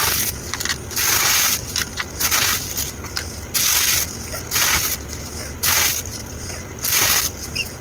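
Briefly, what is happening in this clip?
Graham crackers being crushed between the fingers into crumbs.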